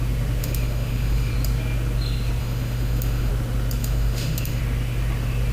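Computer mouse clicking, about eight short sharp clicks scattered irregularly, some in quick pairs, over a steady low electrical hum.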